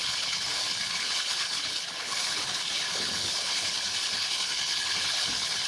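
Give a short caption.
Hycon hydraulic diamond core drill with a very large-diameter bit cutting into concrete.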